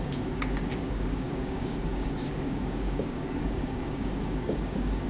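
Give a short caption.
Dry-erase marker writing on a whiteboard: faint scratching and taps.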